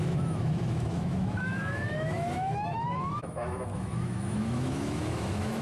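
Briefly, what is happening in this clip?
Several demolition derby cars' engines running and revving together.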